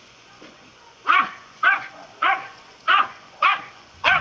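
Dachshund barking repeatedly at a spray of water from a hose: about seven sharp barks, one every half second or so, starting about a second in. A low rumbling noise comes in under the last few barks.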